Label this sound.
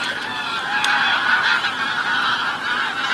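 goose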